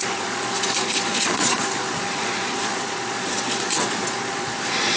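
Paper pages of a spiral-bound notepad being handled and turned: faint rustles and light taps, with the clearest ones about one and a half seconds in and again at about four seconds.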